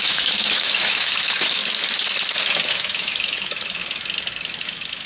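Bicycle rear-hub freewheel clicking rapidly as the bike rolls off and coasts, loudest about one and a half seconds in, then fading.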